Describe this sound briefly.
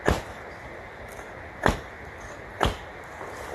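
A handful of sharp, separate woody knocks and snaps at irregular times, from sticks and a knife being handled and cut.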